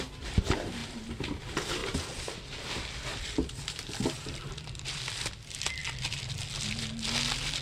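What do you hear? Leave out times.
Plastic packaging crinkling and a cardboard parcel box being handled as it is unpacked by hand, full of sharp crackles.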